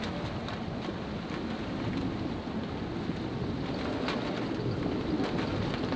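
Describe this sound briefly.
Gale-force wind of about 40 knots rushing steadily over a small sailing yacht's cockpit and the breaking sea, with scattered water drops ticking against the boat.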